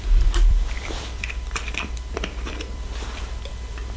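Plastic water bottle being handled and opened: faint scattered clicks and crinkles of plastic, with a low thump about half a second in.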